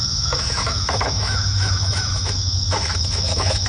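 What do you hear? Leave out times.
Steady high-pitched chorus of insects such as crickets.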